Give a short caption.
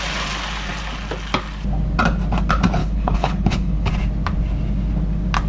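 Dry brown rice and mixed grains poured into tall storage jars, a hissing rush of falling grain.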